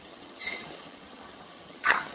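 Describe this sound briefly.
A whisk scraping and tapping against a ceramic bowl, with a few sharp clinks.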